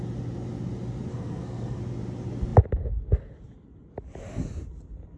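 Running ceiling fan motors give a steady electric hum with an airy whir. It cuts off suddenly about two and a half seconds in. A quieter stretch follows with a few sharp knocks and a brief hiss.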